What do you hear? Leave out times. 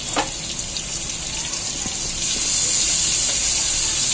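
Oil and melting butter sizzling on a hot flat griddle pan as cubes of paneer are set into it.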